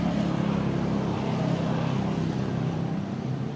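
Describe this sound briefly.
A motor vehicle passing by.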